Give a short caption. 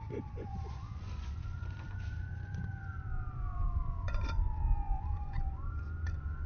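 Several emergency-vehicle sirens wailing at once, each slowly rising and falling in pitch and overlapping one another, over a steady low rumble.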